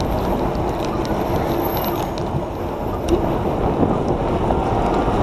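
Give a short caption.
Steady wind rush on the microphone mixed with road and passing-traffic noise while moving along a street.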